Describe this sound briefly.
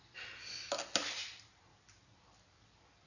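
A metal spoon scraping and clinking against glass dessert cups and the pot while spreading a custard layer.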